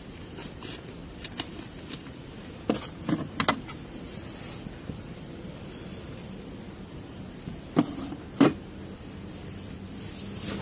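A cricket chirping steadily about once a second, high-pitched, with a few sharp clicks and rustles from movement under a blanket; the loudest click comes about three-quarters of the way in.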